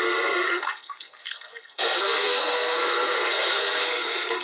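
Loud rushing hiss that breaks off about half a second in and cuts back in abruptly about one and a half seconds in.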